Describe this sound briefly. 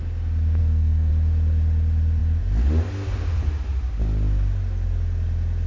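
Mini Cooper S Clubman's turbocharged four-cylinder engine through a Supersprint aftermarket exhaust with twin tailpipes.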